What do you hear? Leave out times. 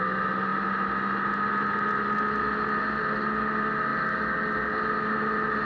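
Ski-Doo MXZ snowmobile engine running under way, its pitch rising slowly and evenly as the sled gathers speed, with a steady high whine over the engine note.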